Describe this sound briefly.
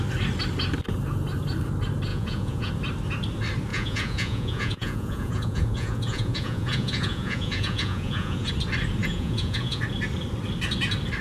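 Great egret fledglings begging at the nest with rapid, chattering clicks, a dense ticking run that goes on almost without a break.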